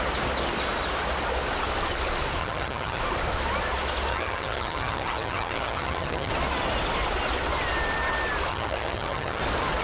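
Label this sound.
stream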